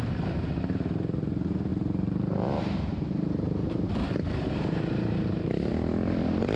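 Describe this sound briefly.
Yamaha Raptor 700R ATV's single-cylinder four-stroke engine running on throttle over a rough dirt trail, heard from the rider's helmet camera, with rattles and scrapes from the bumpy ground.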